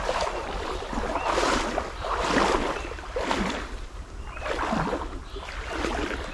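Someone wading through the shallow water of a small canal: a swish and slosh of water with each step, about once a second.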